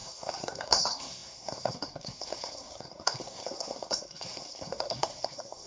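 Chocolate-coated cookie balls rolling and knocking against a stainless steel bowl as they are tossed in cocoa powder. The sound is a dense, irregular clatter of small clicks that starts suddenly just after the beginning.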